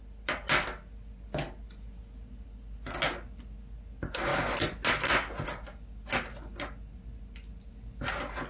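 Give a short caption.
Plastic ballpoint pens handled and shuffled on a table, clicking and clattering against each other and the tabletop in irregular bursts, with two busier stretches of clatter.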